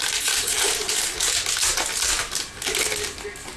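Foil wrapper of a trading-card pack crinkling as hands work it open: a dense run of crackles that thins out near the end.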